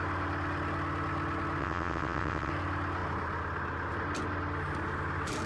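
Large forklift's engine idling steadily after being started, its note shifting slightly a little past halfway. A click comes about four seconds in and a brief hiss near the end.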